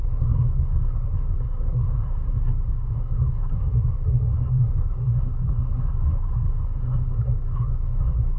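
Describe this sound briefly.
Mariner 20 hp outboard motor running steadily while the small cruiser is under way, a loud, even, low drone heard from aboard.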